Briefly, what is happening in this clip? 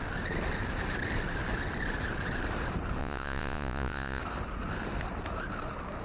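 Steady wind rushing over the action camera's microphone, mixed with the rolling noise of wide 700x45c tyres on a concrete road, while cycling at about 20 mph.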